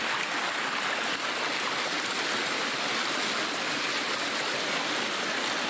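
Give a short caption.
Shallow rocky stream running over a small rock ledge and through riffles: a loud, steady rush of water.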